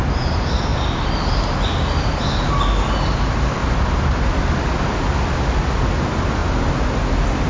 Parque Trianon - Tenente Siqueira Campos - Rua Peixoto Gomide, 949 - Cerqueira César, São Paulo - SP, 01409-001 - Ponte do Parque Trianon
O áudio da paisagem sonora foi gravado na começo da ponte dentro do Parque Trianon, em São Paulo - SP, Brasil, no dia 25 de abril de 2019, às 12:00pm, o clima estava ensolarado e com pouca ventania, nesse horário estava começando o movimento dos transeuntes de São Paulo na hora do almoço. Foi utilizado o gravador Tascam DR-40 para a captação do áudio.
Audio; Paisagem Sonora; Ambientação;Parque Trianon